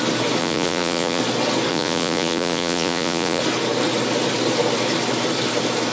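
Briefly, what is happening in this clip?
Steady running water from a saltwater aquarium's circulation system, an even rushing and trickling with no breaks.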